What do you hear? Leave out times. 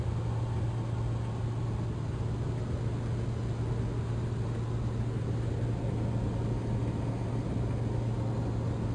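Socata TB20 Trinidad's six-cylinder Lycoming piston engine and propeller droning steadily, heard from inside the cabin in flight, with a deep, even hum under a wash of engine and air noise.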